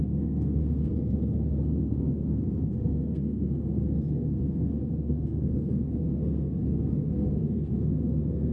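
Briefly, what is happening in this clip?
Steady low rumble of an Airbus A320-family airliner's jet engines and airflow, heard inside the passenger cabin in flight.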